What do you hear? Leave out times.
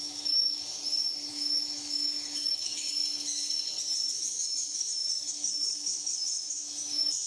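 Dense, continuous high-pitched twittering of swiftlet calls filling a swiftlet house, over a steady low hum.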